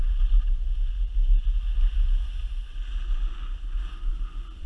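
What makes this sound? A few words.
wind noise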